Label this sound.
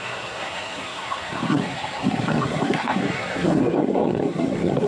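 electric train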